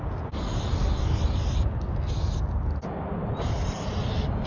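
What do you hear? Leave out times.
Aerosol spray paint can hissing in many short and longer bursts, stopping and starting again and again as lines and fills are sprayed, over a steady low rumble.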